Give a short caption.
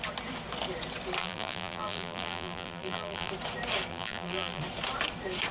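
Kitchen scissors cutting through a plastic vacuum-sealer bag: a string of short, irregular snips.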